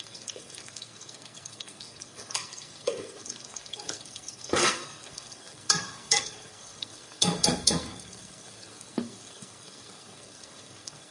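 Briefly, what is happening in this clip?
Sliced onions sizzling in hot oil in a metal pot, being fried until golden.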